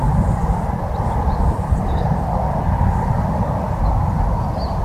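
Steady outdoor background noise with a low, uneven rumble, and a few faint bird chirps.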